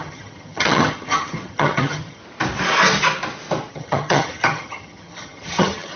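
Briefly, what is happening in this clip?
Injection-molded glass-filled nylon (PA66 GF) BB-8 skeleton pieces clacking and rubbing against each other as a section is slid onto its locating biscuits and the ball is turned by hand: several sharp plastic knocks.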